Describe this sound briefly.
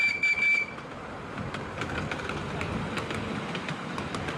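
Miniature steam locomotive hauling a passenger train, getting louder as it approaches.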